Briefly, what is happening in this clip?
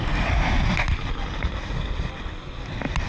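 Wind buffeting and road rumble on the microphone of a riding cyclist's action camera, broken by several sharp clicks and knocks as the bicycle rattles along.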